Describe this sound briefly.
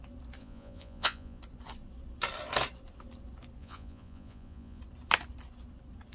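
Pens, markers and paper being handled at a desk.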